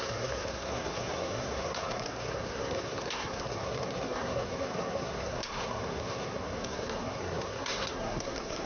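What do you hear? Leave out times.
Fried eggs and burger patties sizzling in oil on a flat-top griddle, a steady hiss. It is dotted with frequent short clicks and scrapes of metal spatulas against the steel.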